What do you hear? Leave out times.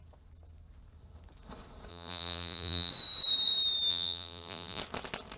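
Lesli Escalada whistling fountains (CAT 1 fireworks) going off one after another.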